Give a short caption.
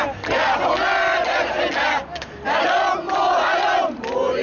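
A crowd of men and women chanting slogans together, loud, in short shouted phrases with brief breaks between them.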